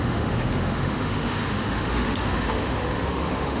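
Steady low rumble of road traffic mixed with wind on a phone's microphone carried on a moving bicycle, with a few faint clicks.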